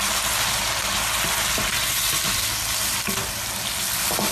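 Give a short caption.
Squid and shrimp sizzling in a hot pan with a steady hiss as they are stir-fried.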